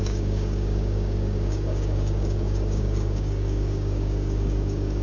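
Flour being sifted through a fine metal mesh sieve: faint, light scratchy ticks over a steady low hum.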